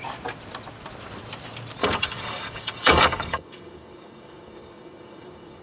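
A wooden gate with a metal latch being pushed open about two seconds in, then banging shut with a loud clack about a second later. The sound then cuts to a faint steady hum.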